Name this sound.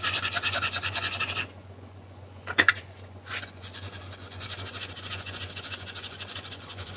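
hand file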